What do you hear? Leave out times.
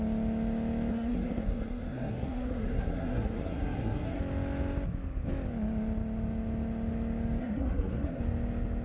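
Alfa Romeo GTV6's 2.5-litre V6 heard close at the exhaust, accelerating hard through the gears.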